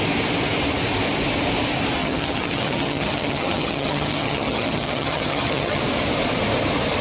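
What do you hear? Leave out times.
Waterfall: a steady rush of falling water.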